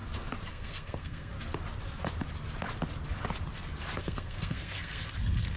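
Footsteps on packed, icy snow: crisp crunches at a walking pace of about two steps a second, over a steady low rumble that grows a little louder near the end.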